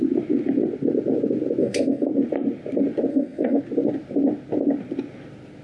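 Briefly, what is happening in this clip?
Hand screwdriver driving screws to refit the amplifier panel on a subwoofer enclosure.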